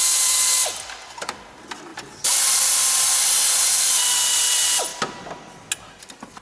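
Pneumatic air ratchet spinning out bolts on the engine's timing-belt end: a short run of about a second, then a longer run of about two and a half seconds.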